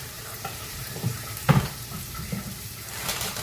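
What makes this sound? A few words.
kitchen sink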